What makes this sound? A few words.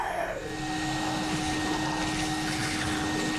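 sound effect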